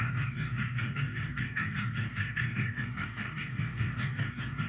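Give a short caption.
Railway locomotive working in a yard during switching moves.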